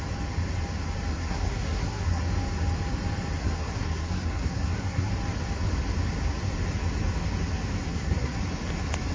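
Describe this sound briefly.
Steady low rumble of road and tyre noise inside the cabin of a moving Mazda CX-30, with the engine turning at low revs.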